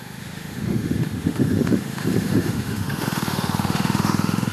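A small engine running with a fast, even putter, swelling to its loudest about four seconds in and starting to fade at the end, as if passing by.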